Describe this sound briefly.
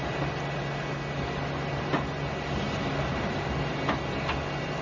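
Akebono Minc-26 CNC gang tool lathe running under power, a steady low machine hum.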